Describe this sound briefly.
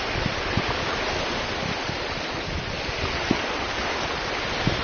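Small, calm waves lapping and breaking on a sandy lake shore: a steady wash of water with a few brief, louder splashes.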